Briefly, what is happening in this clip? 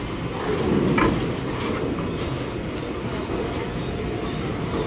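Bowling alley din: a steady rumble of bowling balls rolling down the lanes and through the ball return.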